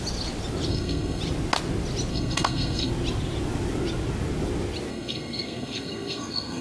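Two sharp hand claps about a second apart, the second slightly doubled, as two people clap together in prayer to the mountain god, over faint birdsong.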